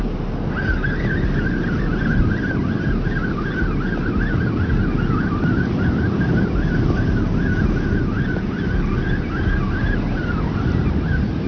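Spinning fishing reel being cranked steadily, a wavering whine from its gears that starts about half a second in and stops near the end, over the wash of surf on the rocks.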